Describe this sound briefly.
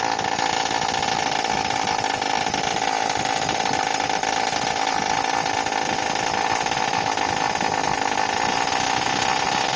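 Homemade miniature single-cylinder two-stroke engine, air-cooled with a finned cylinder and running on a gasoline-and-oil mix, running steadily at high speed with a high buzz.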